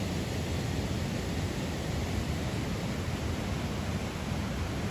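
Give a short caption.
Waterfall on a small peat-brown river pouring into a pool: a steady, even rush of falling water.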